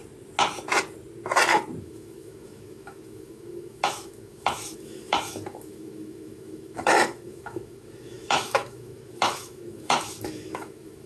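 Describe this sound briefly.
Knife slicing a banana on a cutting board.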